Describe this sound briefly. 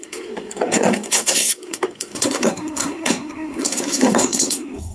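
Metal parts of a dismantled model jet turbine engine being handled: irregular clinks, taps and knocks as the perforated combustion chamber and nozzle guide vane ring are turned and fitted together.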